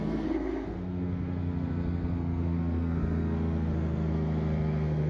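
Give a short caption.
Heavy semi-truck diesel engines, loud and deep, as big rigs pass one after another.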